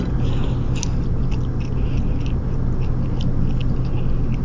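Close-miked chewing of a mouthful of spaghetti, with scattered small mouth clicks over a steady low hum.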